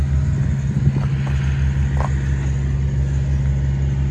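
Steady low engine-like hum from a motor or machine, starting suddenly and holding an even pitch and level.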